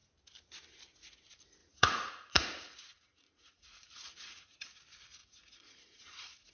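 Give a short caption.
Metal parts of a transfer case oil pump being handled on a steel workbench.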